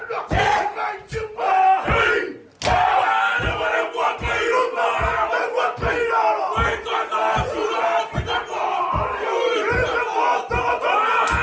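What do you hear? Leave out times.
A group of men performing a Māori haka.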